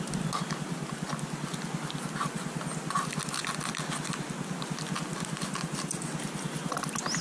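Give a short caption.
Fillet knife slitting open a lake trout's belly to gut it.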